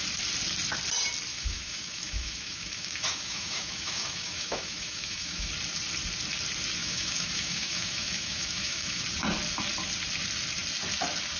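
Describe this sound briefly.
Rib eye steak and chopped onions frying in a skillet: a steady high-pitched sizzle, with a few sharp clicks now and then.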